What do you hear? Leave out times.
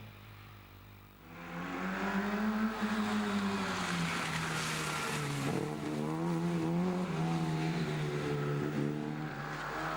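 Small four-cylinder rally hatchbacks revving hard through tight bends, one after another.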